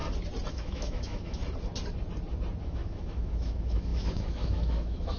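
A dog panting faintly, with a few faint clicks over a low steady rumble.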